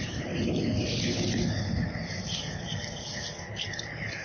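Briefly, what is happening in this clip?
Rustling of tall grass and brush against an e-bike as it is walked and manoeuvred through the undergrowth.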